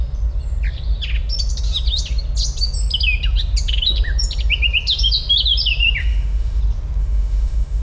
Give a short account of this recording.
at the edge of park Pszczelnik, Eurasian black cap (Mönchsgrasmücke in german) in tree above me, quite unimpressed of my presence, (Sony PCM D50, DPA4060)